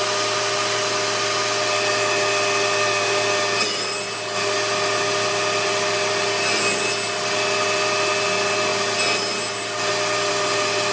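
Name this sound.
table saw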